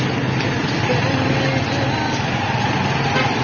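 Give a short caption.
Street traffic: a motor vehicle engine running steadily.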